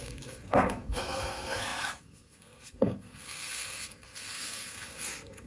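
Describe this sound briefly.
A kitchen knife sawing through a rolled lavash wrap onto a wooden cutting board: rasping strokes and a few knocks of the blade on the wood.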